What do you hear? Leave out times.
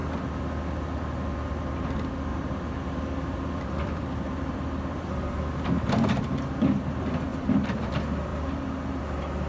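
John Deere 310SE backhoe loader's diesel engine running steadily while the backhoe boom, bucket and stabilizers are worked.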